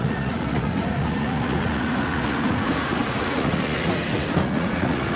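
A truck's engine rumbling steadily as it drives slowly past close by, over street noise.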